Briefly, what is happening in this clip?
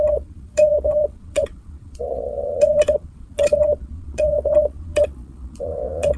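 Morse code sidetone from an Icom IC-705 transceiver: a steady tone of about 600 Hz keyed in dots and dashes at about 18 words per minute, with the key clicking at each stroke. It is the operator's own CW transmission in a contact, sending his location code and name, including a keying slip.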